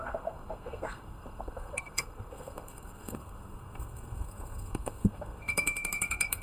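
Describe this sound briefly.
Metal spoon beating an egg with soy sauce and pepper in a glass mug, clinking fast against the glass with a ringing tone.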